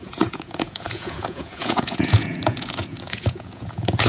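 Clear plastic shrink-wrap on a cardboard box being picked at and torn by fingers: faint, scattered crinkling and small tearing crackles as the tight wrap resists being gripped.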